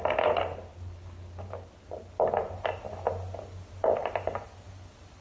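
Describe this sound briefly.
Small wooden offcuts clattering and knocking on a plywood workbench as they are picked up, shuffled and set down, in four short bursts of knocks and scraping, with a faint low hum underneath.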